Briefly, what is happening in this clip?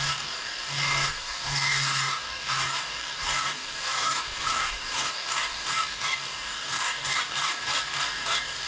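A high-speed rotary tool runs with a steady high whine while its bit grinds and smooths the aluminium of a motorcycle cylinder head's intake port in short, repeated scraping passes.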